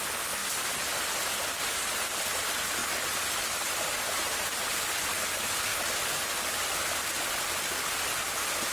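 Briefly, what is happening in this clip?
Stream water running over stones in a shallow river, a steady even rush.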